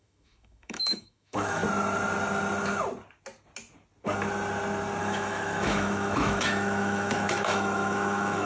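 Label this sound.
coffee machine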